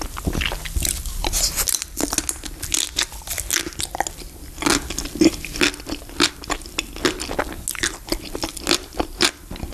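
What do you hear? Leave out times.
Close-miked biting and chewing of a Magnum Ruby ice cream bar: the thin ruby chocolate shell cracking and crunching between the teeth over soft ice cream, in a dense run of crisp crackles.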